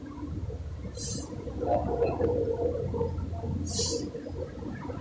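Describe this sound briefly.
Water gurgling and sloshing steadily.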